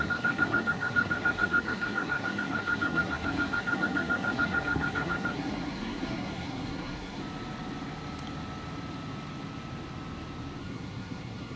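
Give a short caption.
Régiolis B 84500 bi-mode train standing at a platform with its diesel engines idling.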